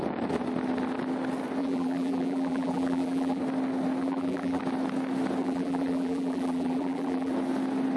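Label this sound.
boat engine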